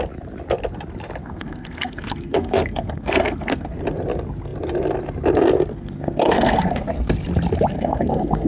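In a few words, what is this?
toy car splash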